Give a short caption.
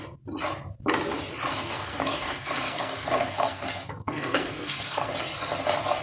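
Spatula scraping and stirring around a nonstick frying pan of melting jaggery.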